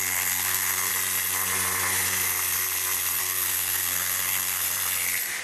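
Air-powered hand tool running continuously on a bus wheel hub: a steady whirr with a high hiss and a low hum, dying away near the end.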